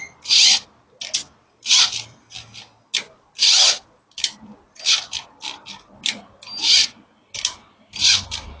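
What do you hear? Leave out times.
Hand ratchet bit holder turning a drill bit into the stripped M6 screw hole for the oil filter cover on a Yamaha Y16 crankcase, cutting the hole out for a thread-repair insert.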